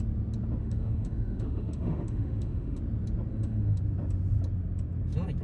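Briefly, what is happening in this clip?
Engine and road noise of a Chrysler sedan heard from inside the cabin while it is being driven uphill under throttle.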